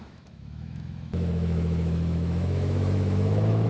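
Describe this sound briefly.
Toyota FJ Cruiser's 4.0-litre V6 engine working at low speed as the truck crawls up a steep dirt rut, its note rising and growing louder as the throttle is fed.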